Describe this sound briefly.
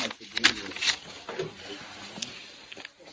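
Hot water poured from a Jetboil cup into an insulated metal mug over a coffee steeping bag, splashing.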